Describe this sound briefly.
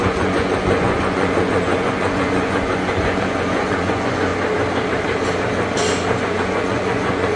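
Vertical knee-type milling machine face-milling a heavy metal part: the spindle and gear drive run with a steady hum over the noise of the face mill cutting the metal.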